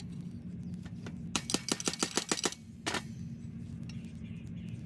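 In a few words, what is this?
hammer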